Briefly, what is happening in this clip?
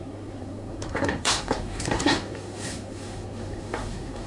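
Plastic pouch crinkling and rustling as it is opened and powder is tipped out of it into a plastic jug on kitchen scales, with scattered light taps and clicks.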